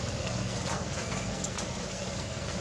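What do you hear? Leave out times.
Steady low mechanical drone, with scattered short clicks throughout.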